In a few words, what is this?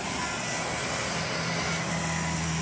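circular saw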